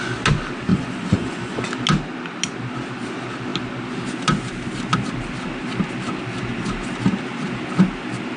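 A handful of light, scattered clicks and taps of a small Walbro chainsaw carburetor and its metal parts being handled and turned over in the hands, over a faint steady hum.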